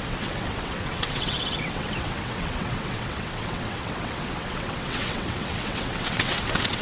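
Steady high-pitched chirring of insects, with a short chirp about a second in and a run of crackling clicks toward the end.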